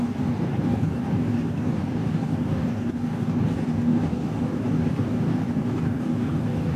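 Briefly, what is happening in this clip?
Steady mechanical drone of a motor running at an even pitch.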